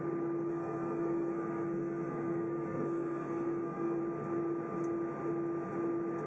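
Steady cabin noise inside an Airbus A320 on the ground with its engines running: an even rush with a constant droning hum that flickers briefly about twice a second in the second half.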